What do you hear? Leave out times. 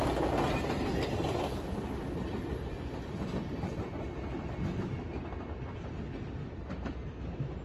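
Amtrak passenger train's cars passing at speed.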